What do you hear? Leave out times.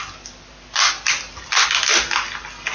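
Thin plastic packaging, a zip-lock bag and an anti-static shielding bag, crinkling in irregular bursts as it is handled and pulled open.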